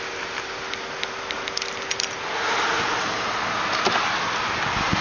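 Car keys jingling on a key ring, with small clicks. From about two and a half seconds in, wind rushes on the microphone; near the end a few clicks and a low thump as the car's door handle is pulled and the door opened.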